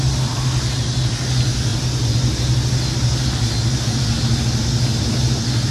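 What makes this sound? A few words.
ambient noise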